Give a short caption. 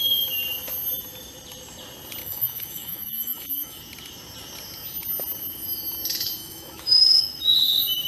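Small songbird singing: a run of clear whistled notes stepping down in pitch.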